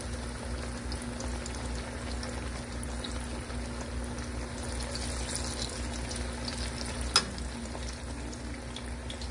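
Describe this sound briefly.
Ripe plantain slices frying in hot vegetable oil in a pot: a steady sizzle with fine crackling pops.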